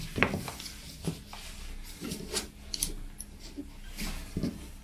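Multimeter test leads and a power cable being handled on a bench: scattered light clicks, taps and rustles.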